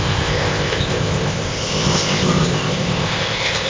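A motor vehicle's engine running near the street-side stall, a steady low hum that grows louder about two seconds in and then eases off.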